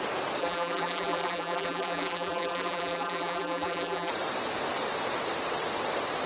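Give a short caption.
Steady rushing of a river current running through rapids, an even, unbroken water noise.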